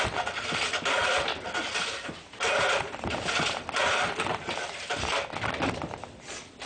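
Recoil pull-starter of a small 2 hp tiller engine yanked about five times in quick succession on a cold start. The engine cranks with each pull but does not catch and run.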